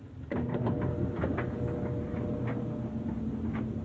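Electric clothes dryer starting about half a second in, its motor and drum then running with a steady hum, with scattered clicks over it.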